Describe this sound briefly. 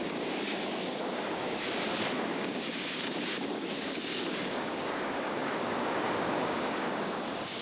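Steady rush of wind and waves heard from the deck of a sailboat under way under reefed sail, with wind gusting across the microphone and the level swelling and easing.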